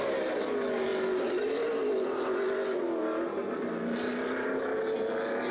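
NASCAR Nationwide Series stock-car V8 engines running, their pitch dropping in the first second and then wavering up and down.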